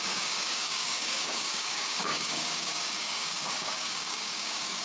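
Steady hiss of steam from a handheld steam cleaner's nozzle. About two seconds in there is a single sharp crack.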